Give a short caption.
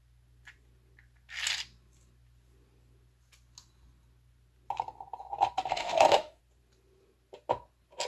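Hard 3D-printed plastic parts of a vault-style puzzle box being handled and fitted together: scattered clicks and short scraping rubs.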